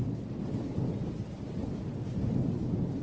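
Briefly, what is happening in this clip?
Steady rain with low rolling thunder.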